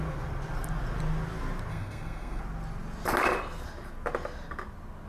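Hands handling a refrigerator compressor's start relay and a screwdriver: a sharp click at the start and a louder clack about three seconds in, over a low steady hum.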